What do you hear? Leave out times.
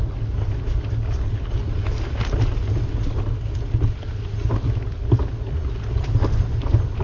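Wind buffeting the microphone of a camera riding along on a bicycle, a steady deep rumble with road noise and scattered light knocks.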